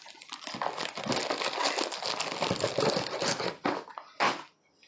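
Crinkling and rustling of product packaging being handled close to a clip-on lapel microphone, a dense run of fine crackles. About three and a half seconds in come two short clicks, and then the sound cuts out completely.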